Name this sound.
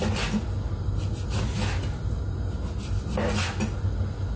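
knife chopping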